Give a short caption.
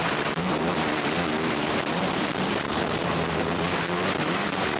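Kawasaki KX250F four-stroke single-cylinder dirt bike engine ridden hard, its revs rising and falling over and over as the rider works the throttle and gears. A constant rushing noise runs under the engine.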